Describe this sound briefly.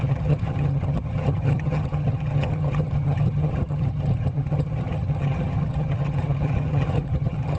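Wind buffeting an action camera's microphone: a loud, steady low rumble that sets in suddenly and holds throughout.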